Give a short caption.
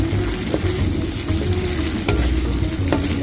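Tofu and dried shrimp sizzling as they fry in oil in a metal wok, stirred and scraped with a wooden spatula, with scattered knocks of the spatula against the pan.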